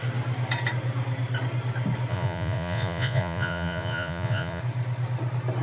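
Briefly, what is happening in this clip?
Factory machine running with a steady, fast-pulsing low hum.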